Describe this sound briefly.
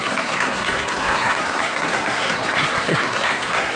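Studio audience applauding and laughing.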